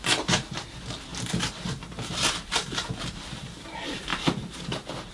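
A rice-filled sock being pushed down into a snowboard boot liner: irregular rustling and soft clicks of fabric and shifting rice grains.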